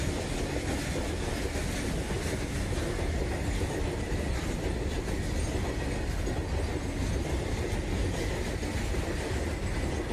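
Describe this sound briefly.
Freight train of container flat wagons rolling along the rails: steady wheel-on-rail running noise.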